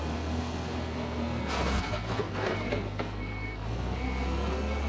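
Counterbalance forklift engine running steadily while its reversing alarm beeps at an even pace, about once a second. About two seconds in, a rough scrubbing burst with a few clattery knocks comes as the truck changes direction and its engine note shifts.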